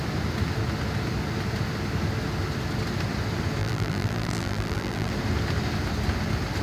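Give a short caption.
Steady low rumble of a Greyhound coach's diesel engine and tyres on the road, heard from inside the passenger cabin.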